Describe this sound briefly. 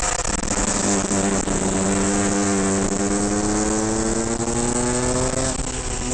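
Rotax 125 two-stroke kart engine heard from onboard under way, its pitch rising as it pulls out of corners and falling as it slows for the next.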